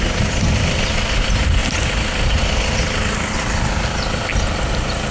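Outdoor background noise: an uneven low rumble with a steady high hiss and a faint low hum, and a couple of faint clicks.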